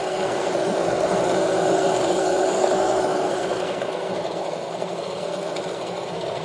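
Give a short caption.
Hangkai outboard motor starting up, catching at once and running steadily.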